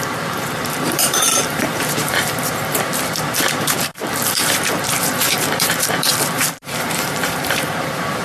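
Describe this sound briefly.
Stone pestle pounding Thai red curry paste ingredients in a granite mortar.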